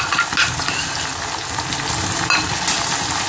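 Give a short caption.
Steel ladle stirring potatoes, peas and masala paste in hot oil in a kadhai, clinking and scraping against the pan over a steady frying sizzle.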